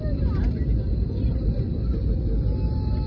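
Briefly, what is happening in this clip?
Jet airliner cabin noise heard at a window seat: a loud, steady low rumble of engines and airflow as the plane descends on final approach to land.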